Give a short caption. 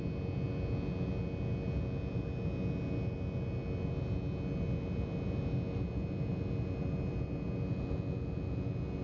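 Steady cabin drone of an Embraer 190 in flight, heard inside the cabin beside the wing: General Electric CF34-10E turbofan engine noise and rushing air, with a few steady whining tones over it.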